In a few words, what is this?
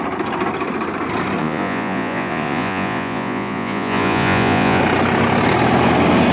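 tractor engine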